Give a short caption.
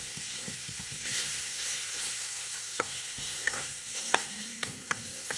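Bacon sizzling in a hammered steel wok, a steady hiss of frying fat.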